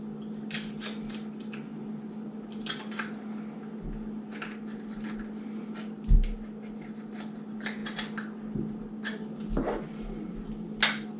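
Small scissors snipping little triangular notches into the thin aluminium base of a drinks can: a scatter of short snips and clicks, with a dull knock on the table about five and a half seconds in.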